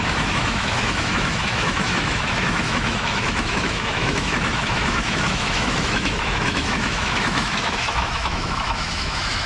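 Express train's passenger coaches rushing past close by at high speed, wheels clattering over the rails in a steady loud rumble that eases a little near the end as the last coach goes by.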